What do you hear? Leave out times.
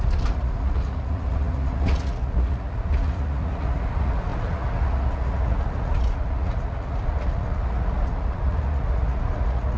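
Car driving along a city street: a steady low rumble of road and engine noise, with sharp clicks and creaks scattered through it.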